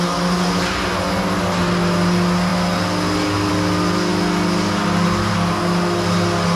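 Small combat robots' electric motors, their spinning weapons and drives, making a steady whine with several pitches held, some shifting as the motors change speed.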